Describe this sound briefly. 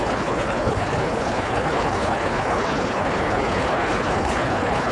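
Steady background noise of a large, busy exhibition hall: a constant murmur from the crowd and the hall, with no distinct events.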